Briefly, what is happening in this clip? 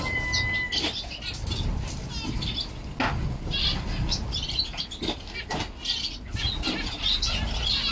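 Small aviary finches (white-headed nuns, red-winged pytillias and a blue-capped waxbill) chirping softly with frequent short wing flutters and perch landings.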